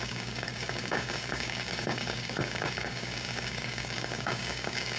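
Old-film crackle effect: a steady hiss with a faint hum, broken by scattered, irregular pops and clicks, about one or two a second.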